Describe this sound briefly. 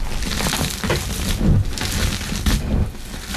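Hands crushing and crumbling soft gym-chalk blocks mixed with charcoal powder in a bowl. Irregular crunches and crackles come with dull thumps as the palms press down into the powder.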